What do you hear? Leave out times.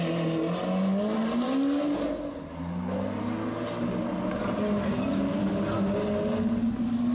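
Lamborghini Aventador SV's V12, breathing through a Capristo straight-pipe exhaust, revving and accelerating hard, its pitch climbing and dropping in many repeated sweeps through the gears.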